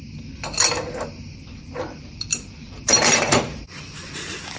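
Steel-on-steel clinks as a BXA quick-change tool post and its tooling are handled and tightened on a lathe's compound: a few sharp single clinks, then a louder rattle of metal about three seconds in.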